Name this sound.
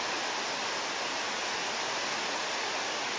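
river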